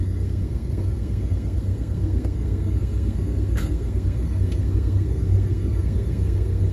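Ford Focus Mk2 2.0 TDCi diesel engine idling steadily, heard from inside the car with a door open. Two light clicks come about three and a half and four and a half seconds in.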